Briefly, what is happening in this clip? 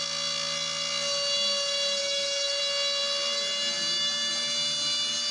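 Trim router running as the spindle of a CNC machine, a steady high-pitched whine, while its bit cuts a groove along a letter outline in a board.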